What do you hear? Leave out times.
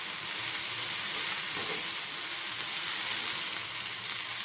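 Mint leaves, coriander, dried red chillies and garlic sizzling steadily in oil in a nonstick pan while being stirred with a metal slotted spoon. The frying is cooking off the water that the leaves still hold.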